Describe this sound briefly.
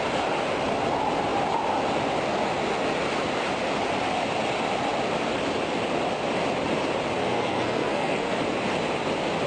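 Heavy typhoon rain and wind pouring down steadily, an even, unbroken rushing hiss with no let-up.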